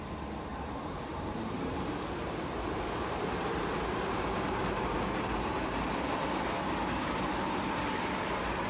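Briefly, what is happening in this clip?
City transit buses' engines pulling away and passing close by, in several short takes. The engine note rises in pitch as a bus accelerates from a stop, and it swells again as another bus goes by, over street traffic.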